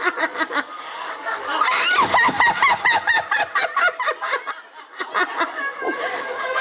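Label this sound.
laughter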